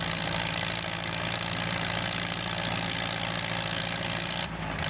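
Farmall 400 tractor engine running steadily under load, pulling a weight sled. A low engine note carries a heavy hiss, and the hiss drops off suddenly near the end.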